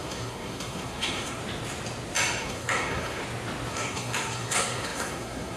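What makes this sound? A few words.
percussion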